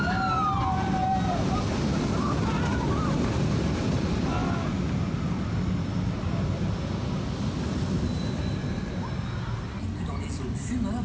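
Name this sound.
roller coaster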